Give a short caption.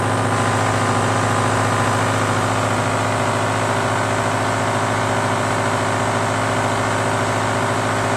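Microwave oven cooling-fan motor running on the bench: a steady electrical hum with a whir.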